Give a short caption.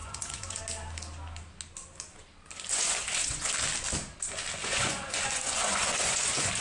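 Plastic mailer and packaging crinkling and rustling as a parcel is cut open and unwrapped: courier pouch, taped cardboard and the plastic wrap around a pack of sticker paper. The crackling is dense and irregular.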